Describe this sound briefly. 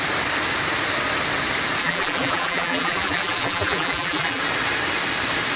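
Heavy rain and floodwater rushing across a paved road: a loud, steady hiss of water.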